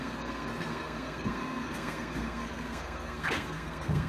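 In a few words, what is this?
hum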